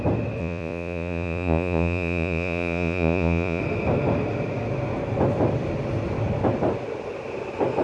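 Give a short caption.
Dutch NS electric multiple-unit passenger train running past along a station platform: a steady rumble with wheels clacking over rail joints and a high, steady electric whine.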